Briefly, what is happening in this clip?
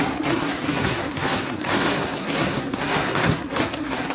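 Tent fabric of an awning room being gathered, folded and stuffed into its bag: continuous loud rustling and crinkling of the material.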